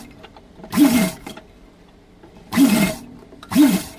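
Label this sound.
sewing machine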